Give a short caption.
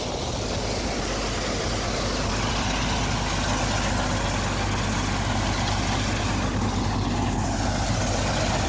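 Punni combine harvester running steadily under load as it cuts standing wheat, a loud, even engine and machinery drone with a steady low hum.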